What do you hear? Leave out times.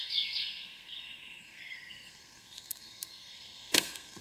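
A small axe striking wood in a handful of sharp knocks.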